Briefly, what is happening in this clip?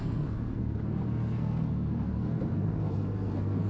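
Jet ski engine running steadily under way, over a rush of water and wind.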